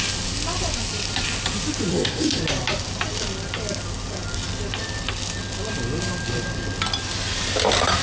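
Okonomiyaki batter sizzling on a hot tabletop iron griddle while it is stirred and spread with a spoon and metal spatula, which click and scrape against the plate. A louder metallic clatter comes near the end.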